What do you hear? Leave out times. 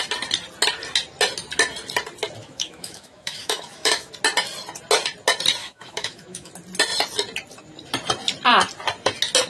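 Steel spoons and ladles clinking and scraping against food trays in quick, irregular clicks as noodles are scooped up and eaten.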